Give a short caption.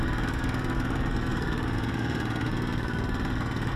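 Single-cylinder diesel engine of a two-wheel walking tractor running steadily while hauling a trailer of rice sacks through mud.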